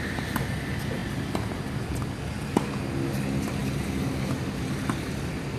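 Tennis ball struck by rackets during a quick doubles exchange: a handful of sharp pops about a second apart, the loudest about two and a half seconds in, over a steady low background hum.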